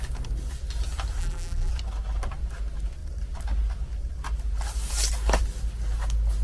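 Small clicks and taps of plastic scale-model parts being handled and pressed into place in the model's hull, with a brief rustle about five seconds in, over a steady low hum.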